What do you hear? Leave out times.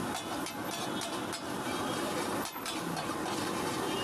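A metal spatula rapidly clattering and scraping on a large flat iron griddle (tawa) as rice is chopped and tossed. It makes a fast, irregular run of clicks with a few brief pauses.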